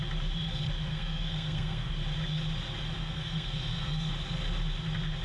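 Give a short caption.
Vehicle engine running steadily at cruising speed, with road and wind noise, as heard from a camera mounted on the moving vehicle.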